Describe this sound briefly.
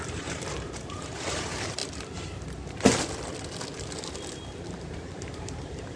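A white plastic courier mailer being torn open and a clear plastic packet pulled out of it. Crinkling plastic with four sharp crackles.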